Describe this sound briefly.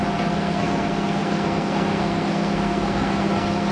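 Transit bus idling at the stop, a steady hum with a low tone.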